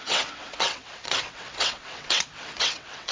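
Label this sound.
sander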